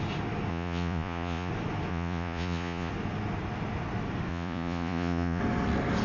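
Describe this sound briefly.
Heavy construction machinery running steadily, with a low engine drone.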